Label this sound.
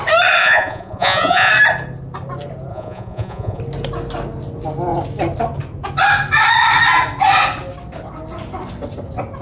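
rooster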